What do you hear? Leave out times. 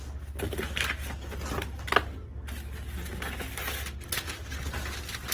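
Sheets of paper being handled and leafed through on a desk, with soft rustles and light scattered taps, over a low steady hum.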